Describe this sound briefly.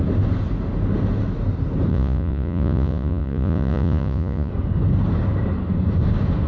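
Double-stack container freight train rolling past: a steady low rumble with a regular rhythmic clatter of the cars going by.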